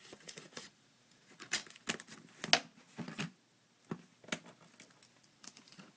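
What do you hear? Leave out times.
A sealed cardboard box being slit and opened by hand: scattered short cuts, tears and scrapes of the seal and cardboard, in a few clusters with quiet between.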